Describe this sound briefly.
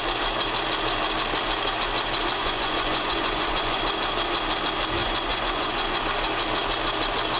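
Metal lathe running while a carbide-insert boring bar takes a light finishing cut inside a bore in an aluminium part. The machine noise is steady throughout, with several constant high whines over it.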